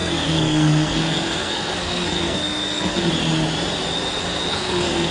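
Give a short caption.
Dyson DC21 canister vacuum running with its electric motorized powerhead on a rug: a steady rush of air with a high whine and lower hum that waver in pitch.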